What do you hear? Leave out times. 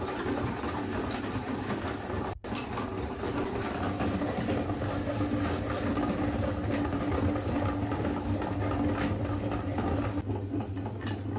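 Electric meat grinder running with a steady motor hum while its auger crushes hard-candy lollipops, the candy cracking and crunching.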